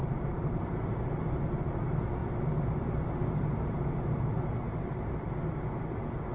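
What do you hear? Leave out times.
A 2020 Honda Fit's 1.5-litre four-cylinder engine and road noise while driving at a steady pace.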